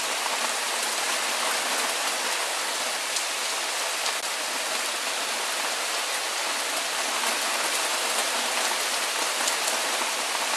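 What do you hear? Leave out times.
Steady rain falling: an even hiss of many raindrops that holds at the same level without a break.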